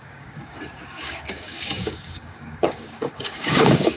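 Handling noise as a package is picked up: scattered light knocks and rustling, with a louder rustle near the end.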